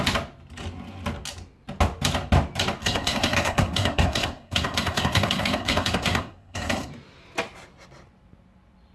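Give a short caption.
Vendex 500 TR portable manual typewriter being typed on.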